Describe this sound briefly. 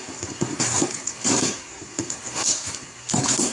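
A cardboard box being unpacked and cut open with a knife: scattered rustles, scrapes and crinkles of cardboard and plastic wrap.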